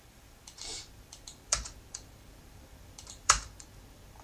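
A few scattered computer keystrokes and clicks at an irregular pace, with two louder clacks about two seconds apart, as paragraph breaks are typed into the text.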